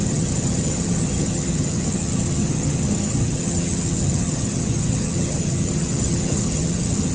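Cessna light aircraft's engine and propeller running steadily in cruise, heard inside the cabin as a constant low drone with a hiss of airflow over it.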